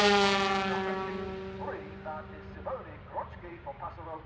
Unnamed Road, Derby, UK - british motorcycle grand prix 2007 ... 125 qualifying 2 ...
british motorcycle grand prix 2007 ... 125 qualifying 2 ... one point stereo mic to minidisk ...
England, United Kingdom, 23 June 2007